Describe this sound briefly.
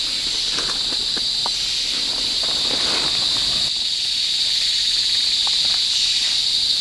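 Steady, high-pitched drone of rainforest insects, with occasional sharp clicks and soft rustles.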